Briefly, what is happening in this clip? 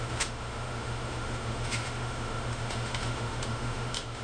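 A plastic fork scraping and tapping in a styrofoam takeout container, a few sharp clicks over a steady low hum from the room.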